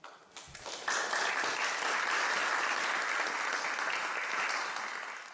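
Audience applauding: a few scattered claps, then full applause from about a second in, fading away near the end.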